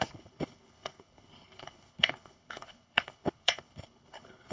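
Fried mackerel tuna (tongkol) flesh being torn and shredded by hand on a plate: irregular small clicks and crackles, about a dozen, over a faint steady hum.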